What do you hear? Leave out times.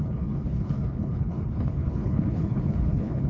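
Airbus A340 cabin noise on final approach: a steady low roar of engines and airflow, with a few faint steady engine tones riding above it.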